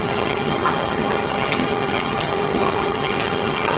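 Steady electrical hum of running lab equipment, with a few faint clicks and taps as a small plastic sample tube is capped and handled.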